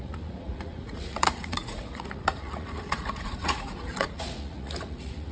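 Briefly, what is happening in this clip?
Hands handling cardboard and plastic packaging: scattered taps, knocks and light rustles.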